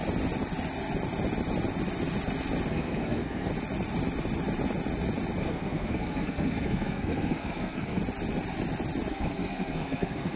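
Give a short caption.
Steady rumbling, buffeting noise, like air moving across a phone's microphone.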